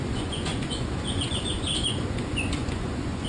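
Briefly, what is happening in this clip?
Baby chicks (Barred Rocks and Americanas) peeping: runs of short, high-pitched peeps coming in quick clusters throughout, faint over a low steady hum.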